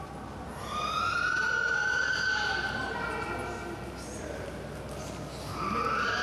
Miðbær, Reykjavik, Iceland - Playground in concert hall
Children running and screaming in corridor of Harpa concert hall